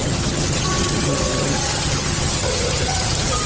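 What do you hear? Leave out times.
Steady rain falling, with rolling thunder.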